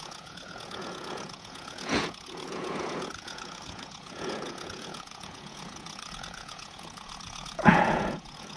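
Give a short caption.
Spinning reel being cranked with a soft, steady whirring tick, reeling in line after a bite.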